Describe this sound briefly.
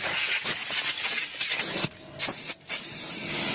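A loud hiss of rushing air from an air-powered cleaning tool working over the car's floor carpet.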